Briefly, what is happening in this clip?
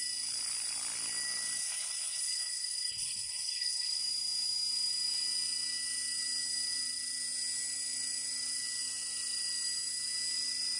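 Align T-Rex 600 radio-controlled helicopter flying low, its motor and main rotor giving a steady high-pitched whine.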